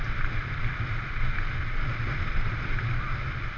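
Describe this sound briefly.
Steady rushing noise of riding a mountain bike along a gravel track: wind buffeting the GoPro's microphone over the hiss of tyres rolling on gravel.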